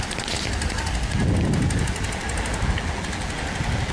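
Wind buffeting an outdoor microphone: an uneven low rumble with light crackle, swelling briefly about one and a half seconds in.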